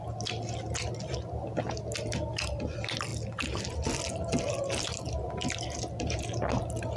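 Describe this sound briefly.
Close-miked chewing of rice and fried egg eaten by hand, with frequent sharp, irregular mouth clicks and smacks. Fingers mix rice on the plate between mouthfuls, and a steady low hum runs underneath.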